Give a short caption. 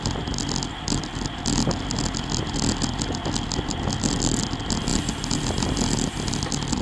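Wind and road noise on a bike-mounted camera's microphone while riding a road bike at about 25–30 mph: a steady rush of air and tyre noise with many small clicks and rattles from the bike and mount.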